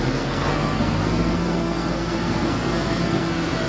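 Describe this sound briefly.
JCB Loadall telehandler's diesel engine running.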